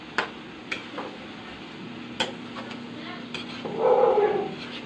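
Metal ladle stirring shrimp in butter sauce in a metal pan, with a few sharp clinks of the ladle against the pan over a steady simmer. About three and a half seconds in, a dog starts yipping and barking.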